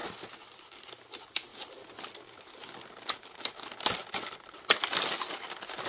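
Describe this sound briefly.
Stiff clear plastic blister tray being handled, crinkling and clicking, with the plastic pieces ticking against each other.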